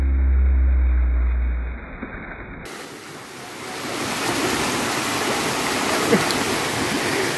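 Waterfall pouring into a rock plunge pool: a steady rush of splashing water that becomes fuller and louder from about three seconds in. A low droning hum fades out during the first two seconds.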